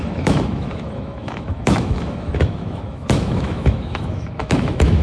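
Aerial firework shells bursting in a display: five loud bangs, most about a second and a half apart and the last two close together near the end, with smaller pops between them over a steady low rumble.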